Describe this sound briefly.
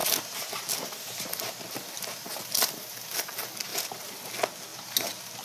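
Pork belly sizzling on a grill plate: a steady frying hiss with frequent sharp crackles and pops.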